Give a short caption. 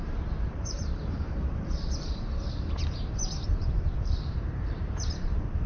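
Small birds chirping in short, scattered high calls over a steady low outdoor rumble.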